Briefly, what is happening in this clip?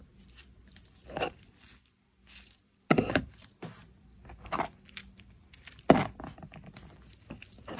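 Camera side handles and their metal mounting brackets being picked up and set down on cardboard boxes: a series of separate knocks and clatters.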